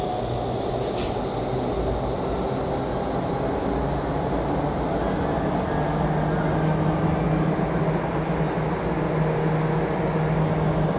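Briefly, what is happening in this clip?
Indoor vertical wind tunnel running: a steady rush of air and fan noise that grows louder, with a faint whine rising slowly in pitch as the fans speed up and the airflow comes up to flying speed.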